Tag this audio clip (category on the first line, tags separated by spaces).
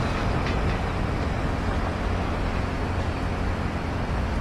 Sound effects > Vehicles
ambience atmosphere city field-recording France passing public-transportation rail railway Sevres soundscape suburban town traffic train tram tramway urban wheels